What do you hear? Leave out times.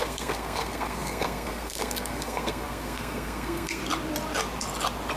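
Close-miked chewing and crunching of a crisp lettuce wrap.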